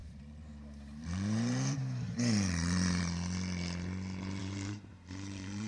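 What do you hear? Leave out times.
Škoda rally car's engine being driven hard on a dirt track, revs rising and falling over and over as the driver works the throttle and gears.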